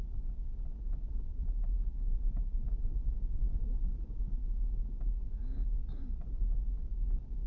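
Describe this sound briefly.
Inside a car driving slowly over a rough, rutted grass field: a steady low rumble from the engine and tyres, with frequent small knocks and rattles as the body jolts over the bumps.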